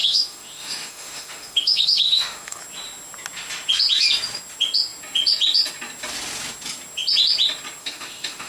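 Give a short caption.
Caged European goldfinches of the large major form (Carduelis carduelis major) calling.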